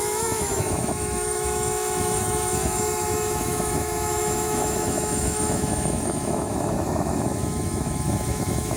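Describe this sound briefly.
DJI Spark quadcopter hovering close by: the steady buzzing whine of its four propellers.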